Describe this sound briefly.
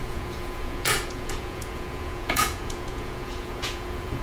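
Go stones clacking onto the board one move at a time.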